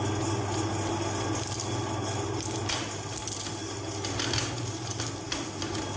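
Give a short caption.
Electric meat grinder running with a steady motor hum, its auger crunching hard candies with scattered crackling clicks.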